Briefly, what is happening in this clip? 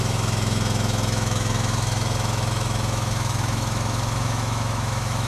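Engine of a trailer-mounted hydraulic log loader running steadily, driving the grapple boom as it lifts a log section.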